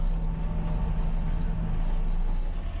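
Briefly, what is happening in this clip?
Heavy vehicle engine running steadily.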